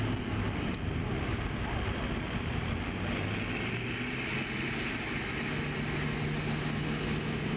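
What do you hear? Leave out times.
Farm tractor's diesel engine working hard under full load as it drags a weight-transfer pulling sled, holding a steady pulling note that shifts slightly in pitch through the run. A voice is heard over the engine.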